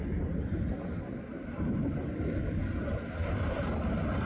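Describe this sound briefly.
Loud engine noise from an F-22 Raptor fighter's twin jet engines as it flies past: a steady heavy rumble with a hiss on top.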